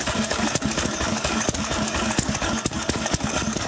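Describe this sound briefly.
Two 2 HP Sundial stationary engines, a Type A and a Type B, running together.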